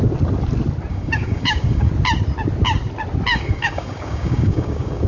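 A goose honking repeatedly: a run of short honks about every half second that stops about four seconds in, over wind rumbling on the microphone.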